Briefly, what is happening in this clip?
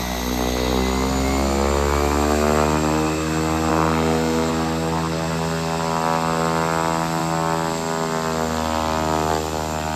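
Cessna 208B Grand Caravan's Pratt & Whitney PT6A turboprop running as the plane taxis: a steady propeller drone under a high turbine whine.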